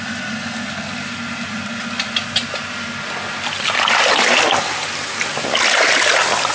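Two short bursts of water splashing, about three and a half and five and a half seconds in, over a faint steady background.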